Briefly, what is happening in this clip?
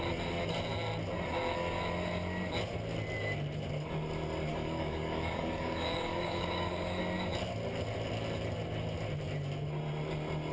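Renault Mégane N4 rally car's turbocharged four-cylinder engine at full race pace, heard from inside the cockpit, the pitch climbing and stepping through gear changes. Its 'bang bang' anti-lag system is active, keeping the turbo spooled even off the throttle, with sharp cracks from the exhaust on deceleration.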